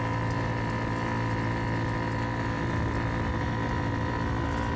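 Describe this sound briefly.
Motor vehicle engine running at a steady speed, as on a drive.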